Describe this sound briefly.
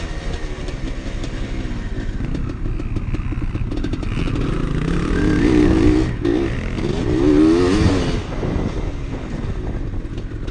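1986 Husqvarna 400 two-stroke single-cylinder motocross bike ridden hard round a dirt track, heard from a camera mounted on the bike: the engine revs up and falls back again and again through the lap, under steady wind and track noise.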